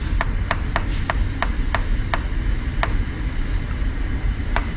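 A stylus tapping on a computer touchscreen: about nine short, sharp taps, most in a quick run over the first two and a half seconds, then two spaced-out ones, over a steady low background hum. The taps step the shift-angle buttons in crankshaft balancing software.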